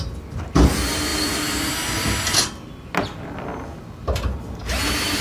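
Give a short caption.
Cordless drill-driver backing out the four screws that hold the top brackets of an IBC tote's steel cage.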